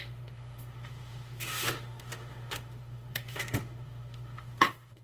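Lock parts and tools being handled on a steel desk plate: a few sharp metallic clicks and taps, the loudest about four and a half seconds in, over a steady low hum.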